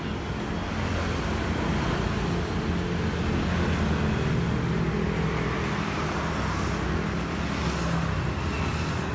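Steady road-traffic noise: a continuous low rumble with no clear breaks or single events.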